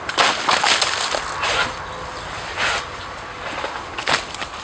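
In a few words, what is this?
dry leaves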